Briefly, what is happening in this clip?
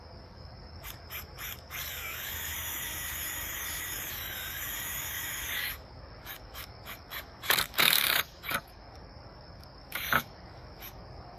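Cordless drill driving a screw into a wooden border board: a few clicks.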